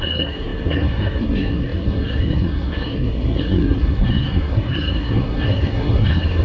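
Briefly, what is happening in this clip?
Amtrak diesel passenger locomotive approaching and pulling in alongside.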